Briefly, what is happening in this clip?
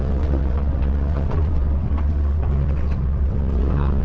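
Polaris Pro XP side-by-side's engine running under way on a trail, its revs rising and falling.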